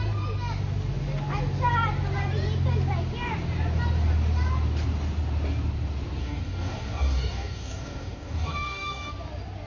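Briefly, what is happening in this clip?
A motor vehicle's engine running close by.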